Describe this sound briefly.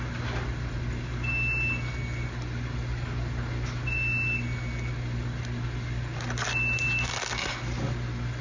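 Handling noise from a fabric purse as a toggle is worked through its grommet: scattered light clicks and rustles.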